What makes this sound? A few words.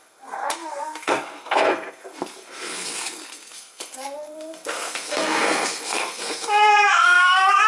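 child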